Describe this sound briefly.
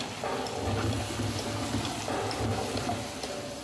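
Stir-fry sizzling in a wok over a high gas flame, a steady hiss as chicken and vegetables are tossed. Under it runs a repeating pattern of steady tones in short blocks.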